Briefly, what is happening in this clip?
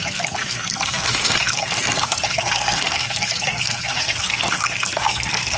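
Small stone waterfall trickling steadily into a shallow pebble pool, with scattered brief splashes from a tufted titmouse bathing in the water.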